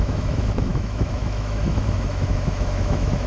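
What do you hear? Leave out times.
BMW R 1200 GS boxer-twin engine running at road speed, with wind rushing over the rider.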